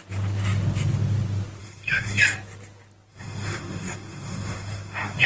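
Short, high-pitched squeaking calls from a small animal, falling in pitch: a pair about two seconds in, then a quick run of four or five near the end. A steady low hum runs underneath.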